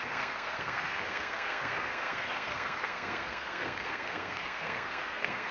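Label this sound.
applause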